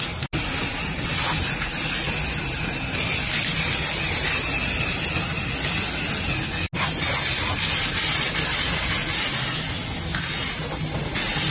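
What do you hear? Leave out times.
Aerosol spray-paint can hissing steadily as it sprays paint onto a bicycle frame.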